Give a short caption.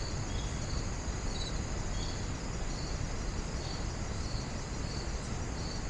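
Crickets chirping in woodland.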